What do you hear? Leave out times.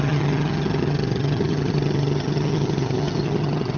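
Mobile crane's diesel engine running steadily under load as it holds up a truck, a continuous low drone.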